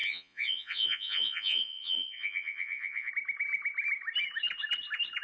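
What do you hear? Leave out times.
Songbirds singing in fast trills of rapidly repeated chirping notes, broken by short pauses.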